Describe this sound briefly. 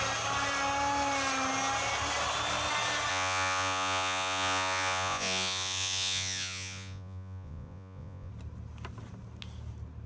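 Handheld electric router routing a recess in a wooden tray.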